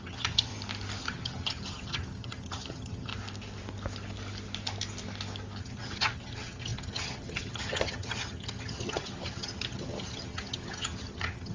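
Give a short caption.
Five-week-old puppy eating dry kibble from a stainless steel bowl: a continuous run of small crunches and clicks as it chews and its paws and muzzle knock the pellets against the metal, over a low steady hum.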